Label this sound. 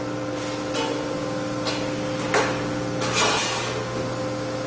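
grooving machine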